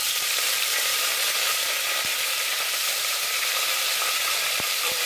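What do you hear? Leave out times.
Spices sizzling in hot oil in a metal pot while a spoon stirs them.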